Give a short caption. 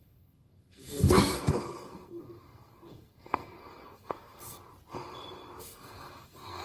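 A person breathing heavily and noisily close to the microphone, in irregular gusts.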